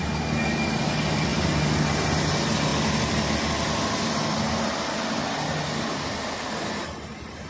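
MAN diesel railcar train running close past, its diesel engine running under a steady rush of wheel and track noise. The sound drops noticeably about seven seconds in.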